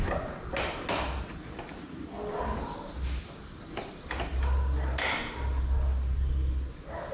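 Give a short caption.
Plastic seat cowl on a motorcycle tail clicking and knocking as it is pressed and worked onto the seat area: a few sharp clicks spread out, over a low rumble. It does not latch into place.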